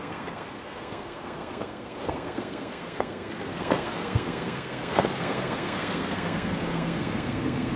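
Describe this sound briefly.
Powerboat engines droning as boats run through choppy inlet water, mixed with the wash of surf and wake and wind rumbling on the microphone.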